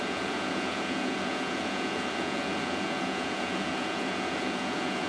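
Diesel air heater running at about half power together with a small 12-volt radial blower fan: a steady whirring rush of air with a few faint steady tones.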